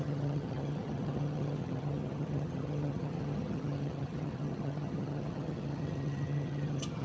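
Steady low rumble of ship and tug diesel engines carrying across the water, with a faint thin whistle-like tone near the end followed by a short sharp tick.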